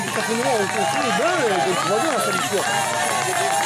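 BMX race spectators shouting and cheering, many voices overlapping as the riders come through to the finish.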